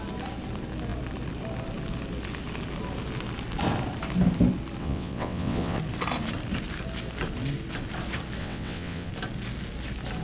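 Food sizzling as it fries in a pan, a steady hiss with many short clicks and scrapes.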